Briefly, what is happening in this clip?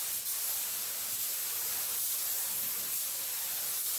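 Compressed-air paint spray gun hissing as it sprays primer, in trigger-pulled passes.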